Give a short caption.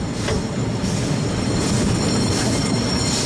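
Queensland Railways A10 class steam locomotive No. 6 working under way, heard from the footplate.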